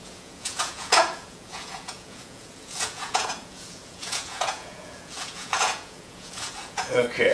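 Kitchen knife dicing kale: about a dozen uneven chops, the blade knocking down roughly once a second or a little faster.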